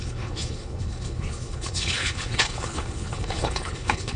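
Paper being handled and pulled off a parcel: soft rustling with a few sharp crinkles, the densest rustle about two seconds in.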